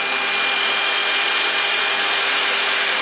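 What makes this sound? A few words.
metal shear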